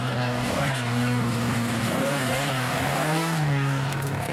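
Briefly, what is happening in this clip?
Historic rally car engines revving hard on a gravel stage, pitch climbing and dropping again and again through gear changes, with gravel scraping under the tyres.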